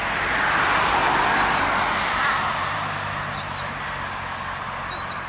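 Outdoor field ambience: a steady rushing noise that swells about half a second in and then eases, a low hum from about halfway, and a few brief high bird chirps.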